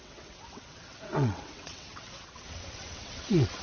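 Short, low animal calls that each fall steeply in pitch, one about one and a half seconds in and another near the end. Under them runs a steady high insect buzz over a background hiss.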